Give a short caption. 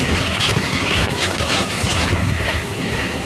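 Indistinct voices of people talking, with footsteps and clothing and bag rustle from a group walking along a path.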